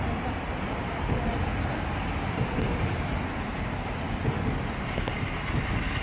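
Wind buffeting the microphone in a steady, dense noise, over the running of a steam locomotive as it moves past hauling its train.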